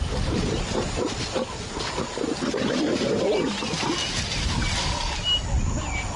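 Lions growling and snarling, the loudest snarl coming from the lioness about two and a half to three and a half seconds in.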